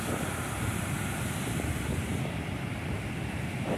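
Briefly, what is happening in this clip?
Wind buffeting the microphone in a steady low rumble, over the hiss of surf breaking and washing up a sandy beach.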